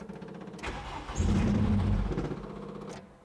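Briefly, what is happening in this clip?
Cold start of a VW Caddy Mk1's 16-valve four-cylinder engine on Weber carburetors. After a click.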